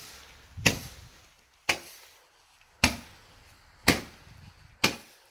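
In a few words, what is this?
Roman candle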